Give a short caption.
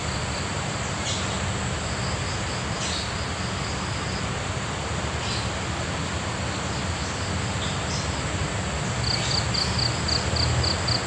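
Insects droning in vegetation: a steady high-pitched drone.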